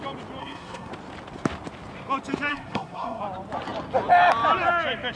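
Footballers shouting to each other on a training pitch, with the shouting loudest from about three and a half seconds in. Before that, in a quieter stretch, come a few sharp knocks of footballs being kicked.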